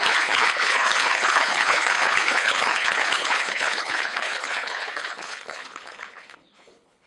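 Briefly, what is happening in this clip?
Audience applauding: dense clapping that starts suddenly, holds steady.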